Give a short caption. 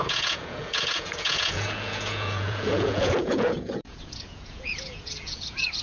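Birds and insects chirping in a steady outdoor chorus.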